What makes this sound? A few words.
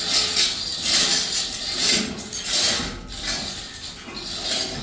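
scraping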